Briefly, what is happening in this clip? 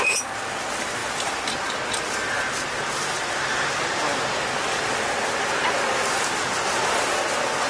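Spoon and utensils clinking and tapping now and then while jam is spooned and spread on a crepe on the griddle, in small clusters of sharp clicks, over steady street traffic noise.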